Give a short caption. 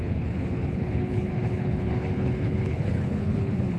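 Inside a moving city bus: steady drone of the drivetrain and tyre noise on the road.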